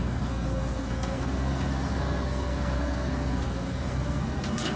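Caterpillar 312B excavator's diesel engine running steadily under load as the loaded bucket is raised and swung over the truck, with a short clatter near the end.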